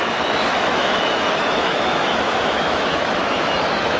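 Steady crowd noise from a large football stadium crowd, with a few faint high whistles over it.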